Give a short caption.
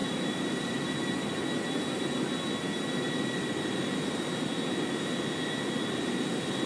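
Jet airliner cabin noise from a window seat over the wing: a steady rush of engine and airflow noise with a high engine whine on top.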